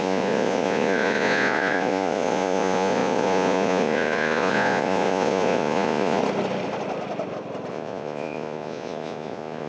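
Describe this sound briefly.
Go-kart engine running hard, its pitch rising and falling through the corners.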